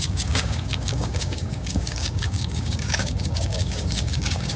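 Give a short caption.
Seasoning shaker shaken over a raw bird: a fast, irregular dry rattle of many small ticks.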